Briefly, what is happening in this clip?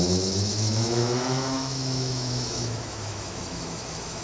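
Steady high-pitched trilling of an evening insect chorus.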